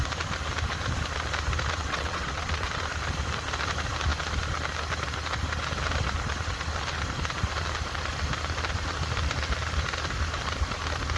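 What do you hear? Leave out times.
Motorcycle running at steady cruising speed, its engine hum mixed with a steady rush of wind over the microphone.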